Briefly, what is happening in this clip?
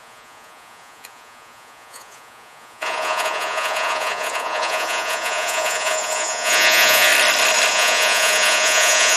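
Drill press running at 1150 RPM, its 5/16-inch Bosch M35 cobalt twist drill boring through 1/4-inch 304 stainless steel under oil.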